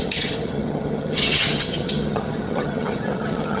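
Wooden spoon stirring thick tomato sauce in a small nonstick saucepan: a few short scraping strokes, two quick ones at the start and a longer one about one and a half seconds in, with a couple of light ticks after.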